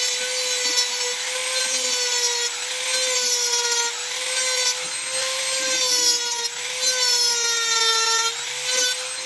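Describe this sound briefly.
Maktec compact trim router running at speed and cutting into the inner rim of a wooden ring: a steady high motor whine over the hiss of wood being cut.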